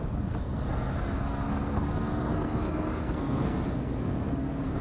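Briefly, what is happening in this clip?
CFMoto NK 250's single-cylinder engine running at road speed, with wind noise on the microphone.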